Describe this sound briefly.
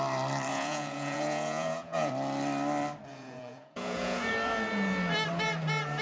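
Toyota Yaris rally car engines at full throttle, pitch climbing and dropping with gear changes and lifts off.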